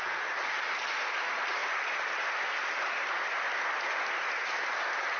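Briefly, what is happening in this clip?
Audience applauding: a few scattered claps.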